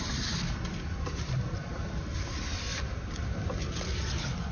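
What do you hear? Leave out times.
Thin cord rasping as it is pulled through a loop and drawn around a tree trunk.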